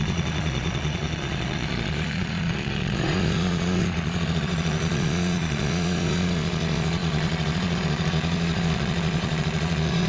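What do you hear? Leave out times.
Polaris Sportsman 90's 90cc two-stroke engine running while the quad is ridden.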